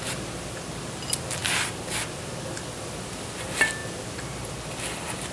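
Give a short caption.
Pastry brush dabbing sugar syrup onto matcha ladyfinger biscuits: a few faint, soft wet swishes.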